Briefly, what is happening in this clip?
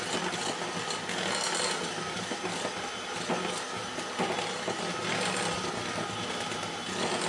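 Electric hand mixer running, its beaters mixing thick cake batter in a glass bowl.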